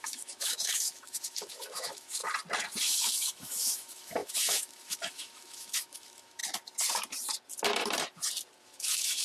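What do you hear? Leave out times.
Hands opening a small cardboard box and unwrapping a baseball from its wrapping: irregular rustling and crinkling.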